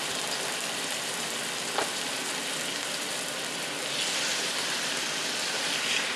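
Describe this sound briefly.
Raw chicken breasts sizzling in hot oil in a skillet on medium heat.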